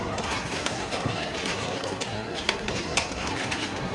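Busy buffet-restaurant noise with frequent small clinks and clatter: a serving spoon scooping cooked snails in their shells from a steel chafing dish onto a plate.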